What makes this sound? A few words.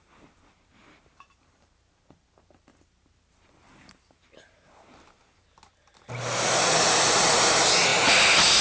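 vacuum cleaner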